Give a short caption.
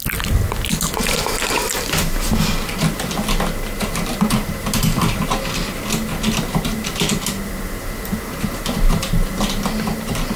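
Irregular clicking and tapping of computer keys, typing.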